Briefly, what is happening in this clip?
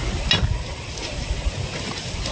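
Scattered light clicks and taps of a knife and fingers working hard betel nut kernels on a banana leaf.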